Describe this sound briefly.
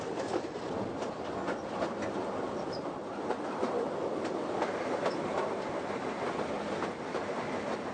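Two-foot narrow-gauge train running along the track, heard from an open carriage: a steady rumble of wheels on rail with fast, dense clattering.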